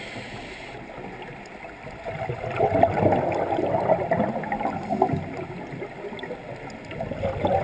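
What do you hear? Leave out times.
Underwater scuba sound: a regulator's breathing and exhaled air bubbles gurgling and rumbling.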